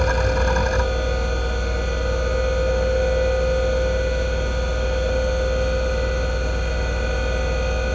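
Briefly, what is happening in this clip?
IBM WDA-L42 40MB 3.5-inch IDE hard drive (single platter, 3600 rpm) spinning with a steady whine while running a SpinRite 6.0 random-access benchmark.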